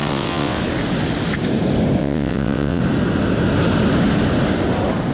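Surf washing up a sandy beach: a wave's wash rushes in, swelling louder in the middle of the stretch, with wind on the microphone.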